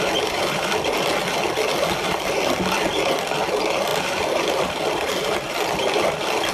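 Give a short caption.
Leinbrock's Ideal 1700/1 manual conical burr coffee grinder being hand-cranked, its burrs crushing coffee beans on the finest setting with a steady grinding crackle.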